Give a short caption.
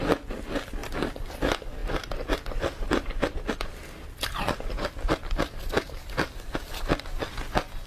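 Close-miked biting and chewing of powdery frozen ice coated in matcha powder: dense, continuous crunching made of many fine crackles.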